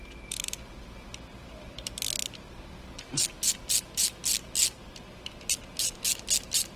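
A ratcheting driver clicks as it backs out the spring bolts on a Ducati Monster 620's wet-clutch pressure plate. A few scattered clicks come first, then about three and a half seconds in a steady run of clicks at about four a second.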